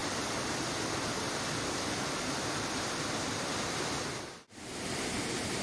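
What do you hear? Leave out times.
Mountain river cascading down a rocky waterfall into a churning pool: a steady, dense rush of falling water.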